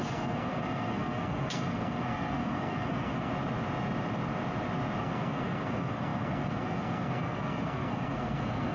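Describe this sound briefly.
ALP-46 electric locomotive standing with a steady machinery hum.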